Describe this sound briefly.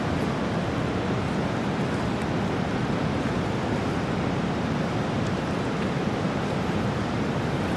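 Whitewater rapids of the upper Niagara River rushing in a steady, unbroken roar of water.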